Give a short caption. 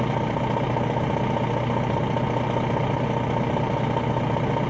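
Detroit Diesel Series 60 inline-six diesel of an MCI D4000 coach idling steadily, heard from on board the bus.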